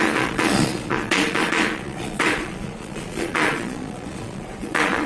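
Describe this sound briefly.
Chalk tapping and scratching on a blackboard as a word is written.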